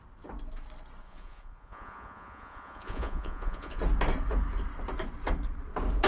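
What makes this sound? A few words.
griddle wiping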